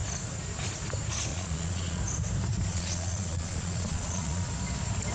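Outdoor insect chorus: a steady high-pitched buzz with short chirps repeating about once a second, over a continuous low rumble and a few faint clicks.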